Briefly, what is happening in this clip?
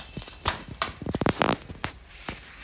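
A cat scrabbling about with a small plastic ball on a tiled floor: scattered clicks, scrapes and rustles.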